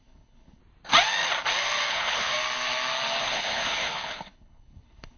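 Cordless drill-driver backing out a woofer mounting screw: the motor starts suddenly about half a second in, runs steadily for about three seconds, then slows with a falling pitch and stops. A single click follows shortly after.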